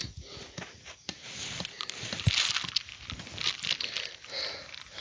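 Footsteps crunching and rustling through dry fallen leaves, with irregular crackles.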